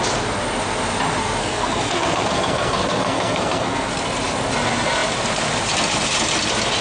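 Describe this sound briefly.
Large hydraulic demolition excavators working, their diesel engines running steadily under load.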